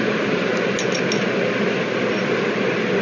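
Steady hiss of room noise, with a few faint light clicks a little over half a second in.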